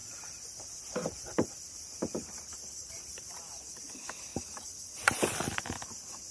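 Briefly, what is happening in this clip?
Steady high-pitched insect chorus.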